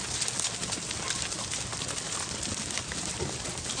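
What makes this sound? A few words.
goat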